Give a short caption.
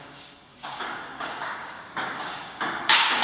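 Table tennis rally: the ball clicks back and forth off the rubber-faced paddles and the STIGA table, about nine sharp hits in quick succession.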